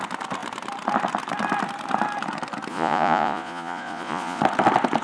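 Paintball markers firing rapid strings of shots across the field, a dense fast crackle of pops, with players shouting over it.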